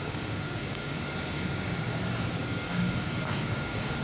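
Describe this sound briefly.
Steady background of indistinct voices over a low rumble of traffic.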